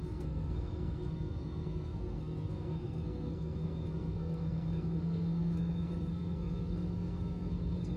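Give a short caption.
Steady cabin drone of an Airbus A320-216 taxiing, its CFM56-5B engines at low taxi thrust, heard from a window seat over the wing.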